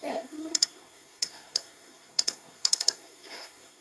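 Clicking at a computer: about a dozen sharp clicks from the keyboard keys and mouse buttons, scattered and irregular, some in quick pairs and a short run of four or five about three seconds in.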